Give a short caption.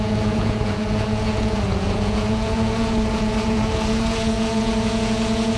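Xiro Explorer G quadcopter's motors and propellers humming steadily while it flies, heard through its onboard camera.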